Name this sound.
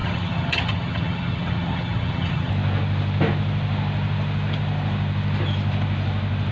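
motor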